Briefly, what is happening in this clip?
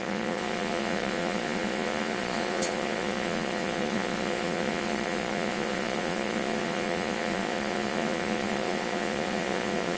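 Bandsaw running steadily with a constant motor hum and whine while its blade cuts slowly through a thick glued-up wood block.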